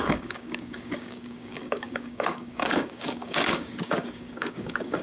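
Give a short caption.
Cardboard packaging and plastic toy-blaster parts being handled.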